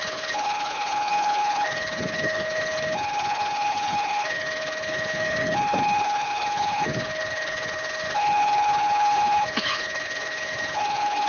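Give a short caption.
Railway level-crossing warning alarm sounding with the barrier down.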